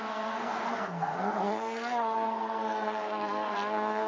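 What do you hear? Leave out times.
Drift cars sliding through a corner one after another. Each engine's note climbs and drops repeatedly as the throttle is worked, over continuous tyre screeching.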